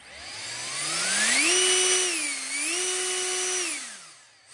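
The electric-motor-driven, 3D-printed downforce fan of an RC fan car spinning up with a rising whine, holding at high speed with a brief dip, then winding down, followed by a short second blip up and down near the end. It is ear-plug-wearing loud.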